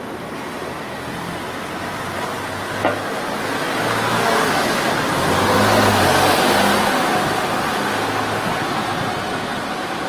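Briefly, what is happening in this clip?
A motor vehicle passing on the street.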